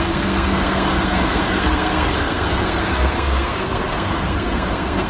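Busy street ambience: a steady wash of crowd and distant traffic noise over an uneven low rumble, with a faint steady hum underneath.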